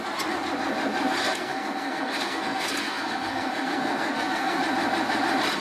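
Carburetted car engine with twin two-barrel carburettors running, with a few sharp ticks at uneven intervals over the steady run.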